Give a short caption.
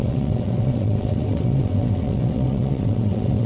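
Steady low rumble of a restaurant kitchen's extractor fan.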